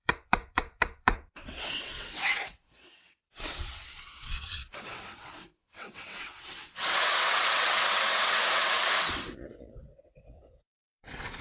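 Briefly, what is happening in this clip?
Woodworking with hand tools.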